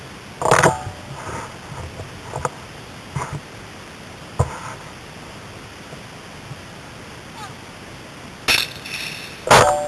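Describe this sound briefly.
Sharp metallic clanks and clicks from handling the Browning Silver 12-gauge shotgun that the camera is mounted on, several ringing briefly.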